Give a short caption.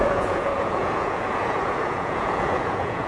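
Express train hauled by an Indian Railways WAP-7 electric locomotive passing through at speed.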